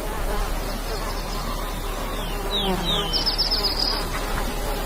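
Biting flies buzzing faintly and steadily, drawn to a mule deer carcass. A few short, high, falling chirps sound about halfway through.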